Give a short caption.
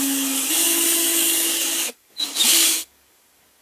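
Cordless drill boring into plywood.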